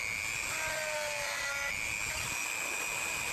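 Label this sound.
rotary tool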